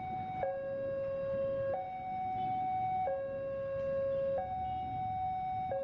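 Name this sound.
crossing alarm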